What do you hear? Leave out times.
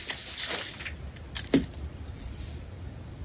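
Handling and movement noises from someone working at a wooden bench top on dry grass.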